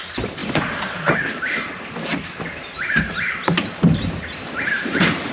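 A bird repeating the same short call about once a second, with occasional sharp knocks and clicks from close by.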